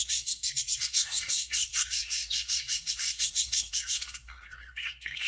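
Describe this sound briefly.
A flock of budgerigars chirping and chattering.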